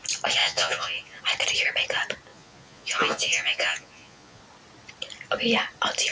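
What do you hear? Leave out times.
Soft whispering in a few short phrases with pauses between them.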